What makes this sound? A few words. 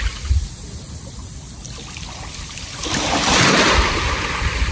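ocean waves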